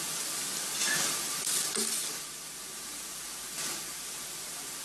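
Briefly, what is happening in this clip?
Papers being handled at a table crowded with microphones: a series of short rustles and knocks.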